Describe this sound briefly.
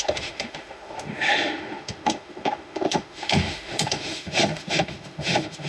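T20 Torx driver turning out the small screws that hold a steering-column clock spring, with rapid clicking and scraping of the bit in the screw heads.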